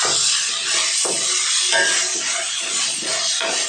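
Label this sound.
stirring pan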